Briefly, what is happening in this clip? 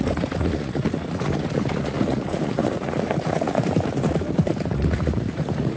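Hooves of several wild horses running over dry ground, a rapid, overlapping jumble of hoofbeats with no clear single rhythm.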